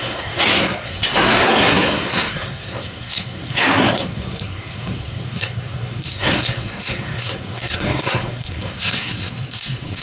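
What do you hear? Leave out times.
A knife scraping the scales off a hilsa fish, and hands rubbing it in a plastic tub of water, with scattered small clicks and splashes.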